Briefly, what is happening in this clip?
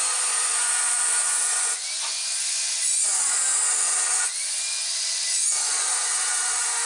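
Angle grinder with a cutting disc cutting through floor screed at a tile edge.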